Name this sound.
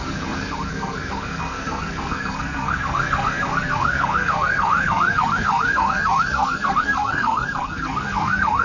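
siren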